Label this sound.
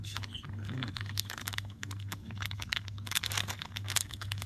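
plastic bag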